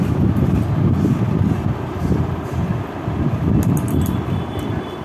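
A low, uneven rumble with no speech, fading out near the end.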